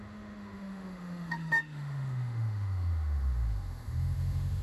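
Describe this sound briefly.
Fiat X1/9's mid-mounted four-cylinder engine pulling steadily under load, heard from inside the cabin. After an abrupt cut, the same car is heard from outside, much quieter, its engine note falling steadily in pitch as it drives by.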